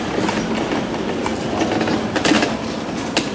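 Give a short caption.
Wheelchair rolling over cobblestone paving, its wheels and frame rattling and clattering without a break.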